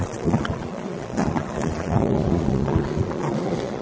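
Wind rumbling unevenly on the camera microphone, with a few faint clicks.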